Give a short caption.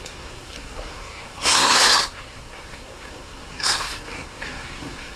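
Udon noodles being slurped from a bowl.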